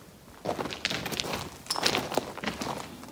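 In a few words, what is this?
footsteps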